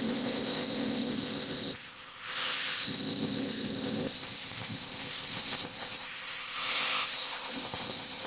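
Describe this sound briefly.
Angle grinder with a cutting disc running and cutting into a metal knife-handle blank clamped in a bench vise, steady with a few brief dips as the disc comes off the work.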